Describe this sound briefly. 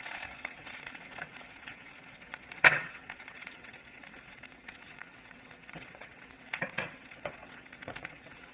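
Shredded cabbage and scallions sizzling in hot olive oil in a pot as they are stirred with a wooden spoon.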